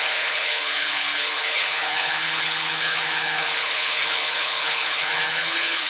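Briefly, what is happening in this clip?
Husqvarna two-stroke chainsaw cutting into a log, its engine pitch dipping and recovering as it is pushed through the wood.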